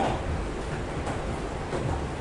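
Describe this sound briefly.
A hard-shell guitar case being handled and tipped up on its bubble-wrap packing: a series of short, sharp knocks and clicks.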